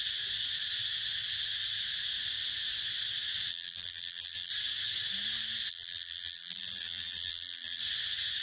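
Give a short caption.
A steady, high-pitched insect drone from a forest chorus of insects, running without a break.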